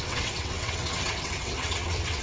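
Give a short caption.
Rava-coated pomfret shallow-frying in hot oil in a cast iron pan: a steady sizzle with many small crackles and pops.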